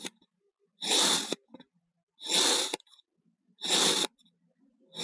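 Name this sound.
kinetic sand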